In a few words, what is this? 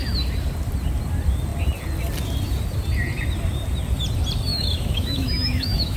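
bird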